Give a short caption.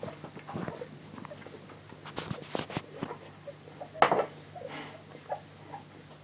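Newborn Springer Spaniel puppies nursing from their mother.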